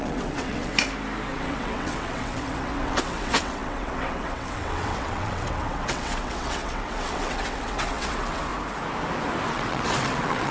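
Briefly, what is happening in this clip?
Road traffic with a motor vehicle running nearby, a steady low hum under the street noise, broken by a few sharp clicks.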